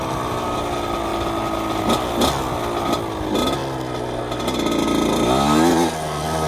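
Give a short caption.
1998 Kawasaki KX80's 80cc two-stroke single-cylinder engine revving up and down repeatedly as the dirt bike is ridden.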